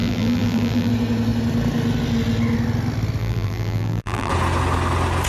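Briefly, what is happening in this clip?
Farm tractor diesel engines running hard under load, pulling against each other in a tractor tug-of-war.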